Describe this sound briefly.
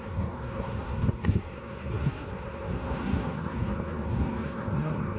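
Steady high-pitched chorus of insects in the summer vegetation.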